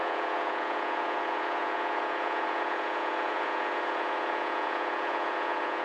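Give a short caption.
Paramotor's two-stroke engine and propeller running steadily at cruise power in flight: a constant, even drone.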